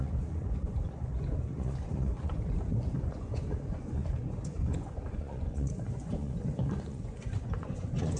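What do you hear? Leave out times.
A truck driving slowly over a rough, rutted dirt trail, heard from inside the cab: a steady low rumble of engine and tyres.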